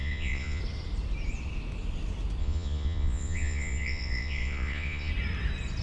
Niedertiefenbach, Beselich, Deutschland - forest ambience
early spring, cold and wet, evening forest ambience, woodpeckers, unavoidable aircraft. airtraffic has increased a lot in this area because of the near-by Frankfurt International airport about 80km away, planes are present all day and night. a pity and very unpleasant.
(Sony PCM D50, Primo EM172)
28 March 2016, 17:45